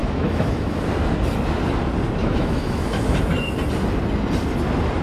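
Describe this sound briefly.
Freight train of autorack and double-stack container cars rolling past: a steady rumble of steel wheels on rail, with a few brief high wheel squeals.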